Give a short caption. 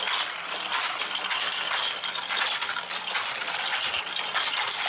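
Many tiny Micro Drifters toy cars rolling on their ball-bearing undersides down a plastic gravity track.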